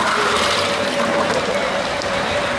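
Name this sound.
water splashing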